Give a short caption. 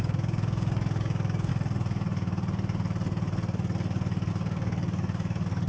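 Outrigger boat's engine running steadily under way, a constant low drone, with water rushing and splashing along the hull and outrigger float.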